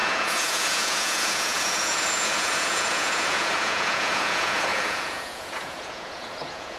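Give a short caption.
Steady running noise of a train moving through a station.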